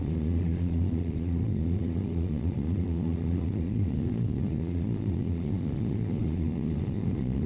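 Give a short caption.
Steady low rumble of an airliner cabin in flight, engine and airflow noise heard at a window seat.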